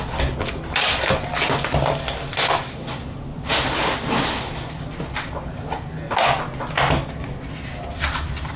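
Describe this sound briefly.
Upper Deck The Cup hockey card tin and its contents being handled and opened.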